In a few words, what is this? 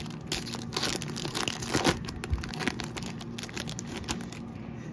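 foil wrapper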